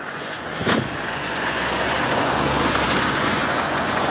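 Wind rushing over a phone's microphone, growing louder after about a second, with a single knock near a second in.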